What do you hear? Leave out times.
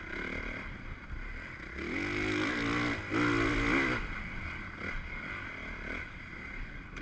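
Motocross bike engine heard from the onboard camera, revving hard and easing off again and again as it is ridden around the track.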